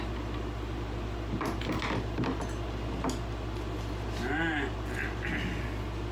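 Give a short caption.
A steady low hum with scattered light clinks and clatters of small hard parts being knocked about.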